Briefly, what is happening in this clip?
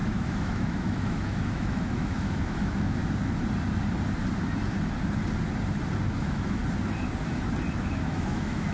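Car ferry MV Clansman's engines running steadily at the berth, a constant low rumble with a faint hum.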